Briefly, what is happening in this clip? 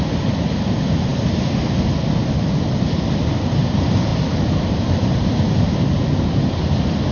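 Heavy storm surf breaking on a rocky shore: a steady, continuous wash of wave noise, strongest in the low range, with no separate crashes standing out.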